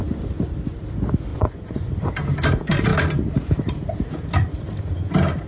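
A cloth rubbing and wiping a chrome bathroom faucet: irregular scrubbing and small clicks and knocks, with a sharp tap about one and a half seconds in and busier rubbing around the middle and near the end.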